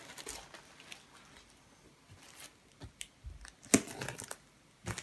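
Hands working at a tape-sealed cardboard box: a few sharp taps and scratchy noises on the cardboard and packing tape in the second half, the loudest about four seconds in.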